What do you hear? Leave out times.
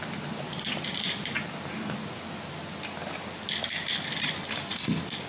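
A kitten crunching dry kibble, in short bursts of crisp crunches with pauses between them.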